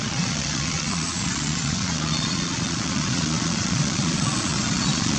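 Steady low background rumble with no sudden sounds, a few faint short high chirps over it.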